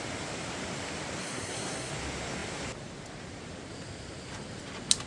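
Steady rushing outdoor noise that drops suddenly to a quieter, lower hush about two and a half seconds in. Near the end comes one sharp, ringing metallic click, the loudest sound, followed by two fainter clicks.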